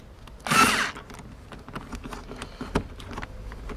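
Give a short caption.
Cordless screwdriver running in short bursts on a bolt in a car's engine bay.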